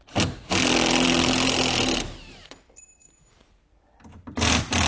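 Cordless drill-driver running in short runs to back screws out of a plywood shipping crate: a brief blip, then a steady run of about a second and a half that winds down, and another run near the end.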